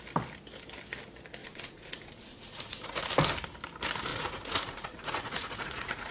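Plastic packaging bag of grated cassava crinkling as it is squeezed and emptied into a glass bowl, with a couple of knocks along the way.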